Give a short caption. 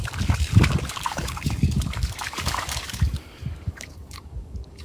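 A dog wading in shallow river water, sloshing and splashing at the edge, with irregular low thumps.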